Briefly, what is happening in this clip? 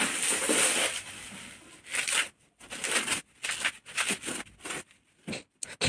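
Plastic wrapping crinkling as it is pulled off a stack of PVC wallpaper rolls.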